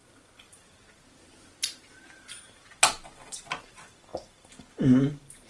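A metal spoon clicking and scraping against a glass jar, a run of sharp clicks, then a short vocal sound and a breathy hiss near the end.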